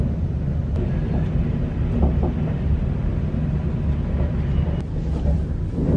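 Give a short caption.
Steady low rumble of outdoor city background noise.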